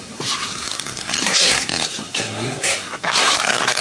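Rough swishing and rustling of cloth being handled close to the microphone, likely a terry towel dragged over the jars. There are two bursts: a loud one about one and a half seconds in and another near the end.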